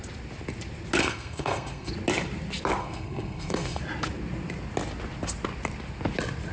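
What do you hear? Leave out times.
Pickleball rally: sharp pops of paddles striking the hard plastic ball, with the ball bouncing on the court, about a dozen hits at irregular intervals, some in quick back-and-forth exchanges.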